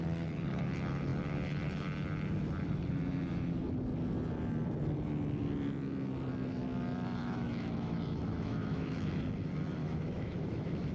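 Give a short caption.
Several 150 cc Kayak-class kart engines racing together, revving up and down, their pitches rising and falling as the karts pass.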